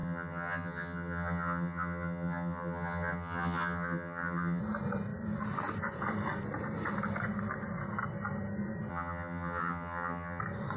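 Scissors snipping through a sheet of thin glossy cardboard, cutting along a printed line: a long irregular run of short snips and clicks, over a low steady hum.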